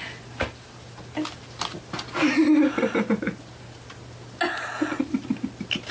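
Women laughing and giggling in short, pulsing bursts, once about midway and again near the end, with a quiet gap between.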